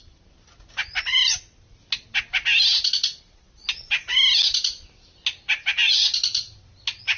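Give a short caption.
Long-tailed shrike (cendet) calling.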